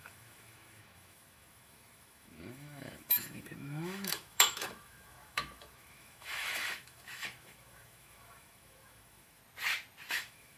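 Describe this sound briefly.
Scattered clicks and knocks of metal press parts, washer and control arm being handled during a bushing press.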